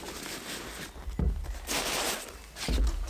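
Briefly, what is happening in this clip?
A hiking backpack being unpacked by hand: its zips pulled open, with the rustle and crinkle of a nylon stuff sack holding sleeping gear.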